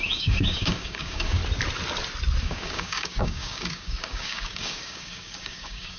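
Thumps and knocks on a bass boat's deck, with some water noise, as a bass is hooked and brought to the boat. The loudest thump comes just under half a second in, and another comes about three seconds in.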